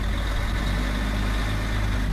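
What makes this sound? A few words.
truck engine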